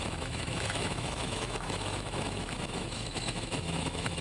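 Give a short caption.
Steady engine and road noise of a moving car heard from inside the cabin through a dash-cam microphone, a low continuous rumble.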